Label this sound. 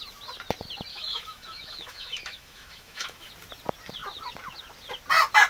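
chicken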